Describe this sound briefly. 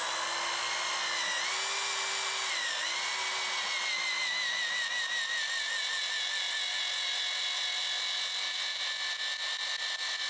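Heavy corded electric drill boring a large spiral auger bit for Azobé hardwood into a wooden plank.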